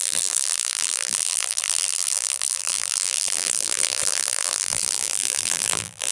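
Wrapping around a piece of jewelry being opened by hand: continuous crinkling and rustling with small crackles, pausing briefly near the end.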